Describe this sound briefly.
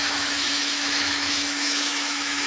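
Dry-ice blasting gun's compressed-air jet hissing steadily as it blasts a car A/C compressor clean, with a steady low hum underneath.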